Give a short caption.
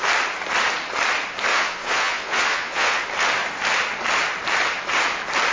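An audience applauding.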